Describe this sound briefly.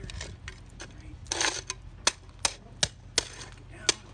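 GradrBlade hand scraper scraping and pushing bark mulch over crushed gravel, in two longer scrapes.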